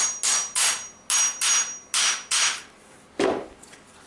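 Hammer striking a star nut inserter tool, driving a star nut down into a bicycle fork's steerer tube: quick sharp taps about three a second, then one heavier, lower-sounding blow about three and a half seconds in.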